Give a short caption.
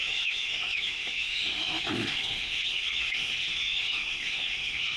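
Hundreds of eight-day-old broiler chicks crowded together in a brooder house, peeping all at once in a dense, continuous chorus of high cheeps.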